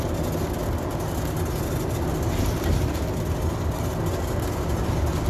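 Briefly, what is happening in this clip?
Inside a bus travelling at speed: steady low engine and road noise, with a faint steady hum above it.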